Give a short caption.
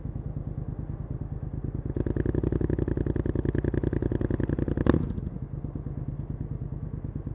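Triumph Scrambler 900 parallel-twin motorcycle with aftermarket Arrow exhaust, under way.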